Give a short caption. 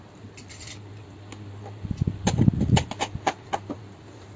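Fork and spoon clicking and scraping against a food tray while cutting fried chicken and scooping instant noodles.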